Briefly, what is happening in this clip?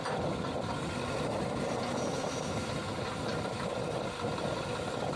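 Diesel engines running: a JCB backhoe loader at work loading soil into a tractor trolley.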